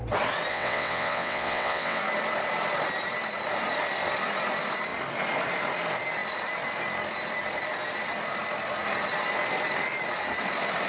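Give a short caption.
Electric hand sander with a round pad running against a cement floor surface, a steady motor whine over grinding noise.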